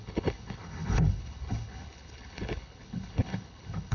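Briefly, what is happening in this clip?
Sharp chisel pushed down by hand, paring end grain off a wooden tenon to round its curve: scattered light cuts and ticks, with a few sharper clicks.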